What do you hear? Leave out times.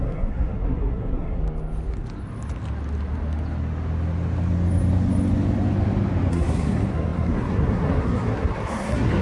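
A subway train approaching along the platform with a steady, several-toned motor hum.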